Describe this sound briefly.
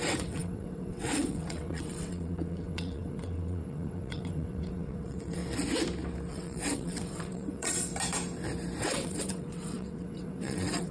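Small knife sawing and stabbing through a pumpkin's hard rind around the stem to cut out the lid: irregular crisp crunching and scraping strokes, over a faint steady hum.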